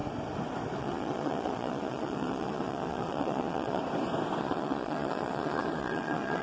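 R68A subway train passing close at speed, its wheels and undercar running gear giving a steady rolling rumble on the rails. A faint high squeal comes in near the end.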